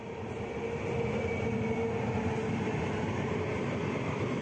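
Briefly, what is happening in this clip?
Indian Railways passenger train of LHB coaches passing through a station at speed.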